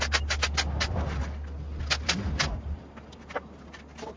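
Cordless power tool clicking rapidly, about six clicks a second, as it works bolts on an aluminium engine block, then stopping about half a second in; a few scattered metallic clinks of tools and parts being handled follow.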